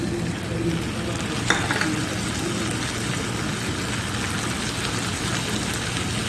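Strips of meat and onion frying in a non-stick pan, a steady sizzle, while diced tomato and chopped green pepper are tipped in from bowls. A single light tap sounds about one and a half seconds in.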